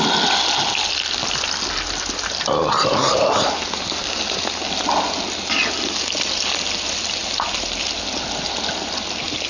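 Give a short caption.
Food frying in a pan of hot oil.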